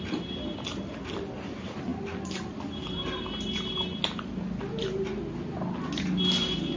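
Close-miked chewing and biting of fried samosa: irregular crunches and mouth clicks.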